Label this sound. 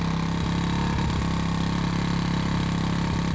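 stationary engine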